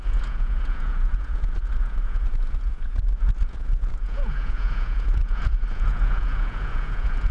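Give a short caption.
Wind rushing over a helmet camera's microphone as a downhill mountain bike rolls fast down a dirt track, with tyre noise on loose dirt and occasional knocks over bumps.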